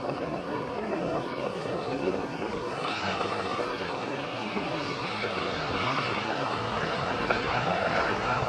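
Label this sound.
jet airliner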